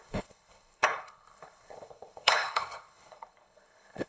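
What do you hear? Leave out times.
Knife cutting through a chocolate-topped cheesecake on a plate.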